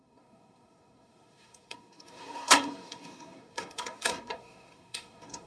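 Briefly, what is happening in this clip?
Metal clanks and clicks as the steel firebox drawer of a wood oven is pushed in and the latches on its door are secured.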